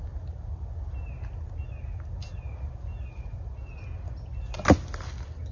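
A bird calls a run of about five short, slightly falling notes, then a single sharp knock sounds about four and a half seconds in, the loudest thing heard, over a steady low rumble.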